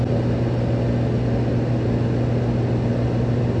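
Steady low background hum with a faint hiss, unchanging throughout, with no other events.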